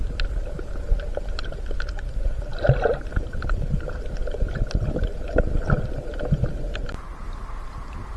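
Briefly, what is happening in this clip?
Muffled underwater sound on a camera held below the surface: a low rumble of moving water with a steady hum and many scattered sharp clicks and pops.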